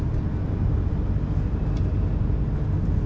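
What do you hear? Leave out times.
Singapore MRT Circle Line train standing at a station with its doors open: its air-conditioning and onboard equipment keep up a steady hum with a constant low tone, broken by scattered light clicks and knocks.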